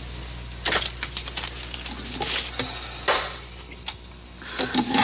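Lacquered bowls, lids and chopsticks clicking and knocking against meal trays in scattered, separate taps, over a low steady hum that fades out about two-thirds of the way through.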